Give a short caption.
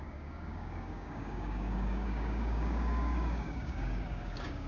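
Natural-gas-powered automated side-loader garbage truck working a curb: the engine runs steadily while the hydraulic arm grabs and dumps carts, with several sharp clanks and knocks.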